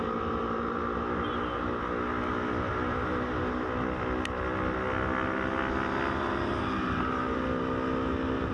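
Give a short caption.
Motorcycle engine running under way, heard from the moving bike.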